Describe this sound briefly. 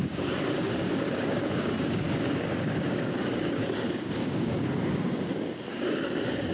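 Snowboard edges carving on groomed snow.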